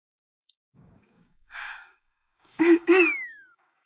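A person's breathy sigh about halfway through, followed near the end by a short, loud burst of voice with a laugh.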